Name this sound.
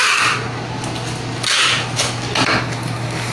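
packing tape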